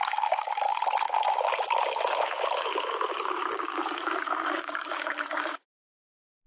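A steady rushing noise like gushing water, which cuts off suddenly about six seconds in.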